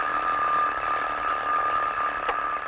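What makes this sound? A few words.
alarm clock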